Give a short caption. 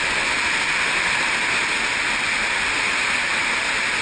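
Steady rush of a cave stream flowing over the rock floor, mixed with the splash of boots wading through it.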